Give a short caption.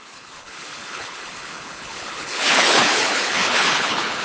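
Sound of sea waves.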